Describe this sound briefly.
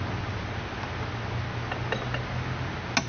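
Metal clicks of a test-fit tappet being dropped into and lifted out of a Harley Twin Cam 103 lifter bore.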